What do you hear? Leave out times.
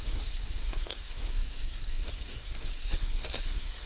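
Irregular metallic clinking and jangling, typical of steel raccoon traps and chain being handled, over a steady low rumble of wind on the microphone.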